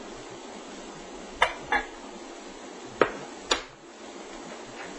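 Glass casserole dish and its glass lid clinking as the lid is taken off: four sharp clinks over about two seconds, over a steady background hiss.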